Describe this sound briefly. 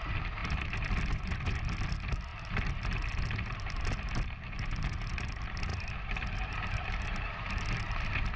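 Battery-powered RC 4x4 truck driving, its electric motor and gears whining steadily with rumbling tyre noise, heard from on board the truck.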